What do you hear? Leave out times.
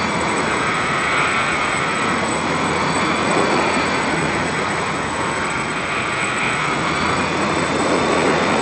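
Electric motor and folding propeller of a Volantex Phoenix 1600 RC motor glider running under power, a steady high whine over wind rushing past the onboard camera.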